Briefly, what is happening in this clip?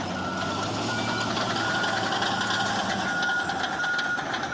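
Heavy Caterpillar diesel engines of a D10N bulldozer and a 651E wheel tractor-scraper working under load, as the dozer pushes the scraper while it loads; engine revs rise and fall throughout.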